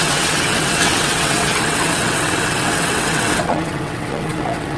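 Kitchen tap running, a steady hiss of water that stops abruptly about three and a half seconds in, as water is drawn for the pot.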